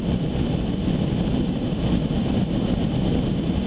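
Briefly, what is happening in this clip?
Boeing 737-200 Advanced's Pratt & Whitney JT8D turbofan engines running steadily in flight, heard inside the cabin as a low, even rumble with a thin high whine above it.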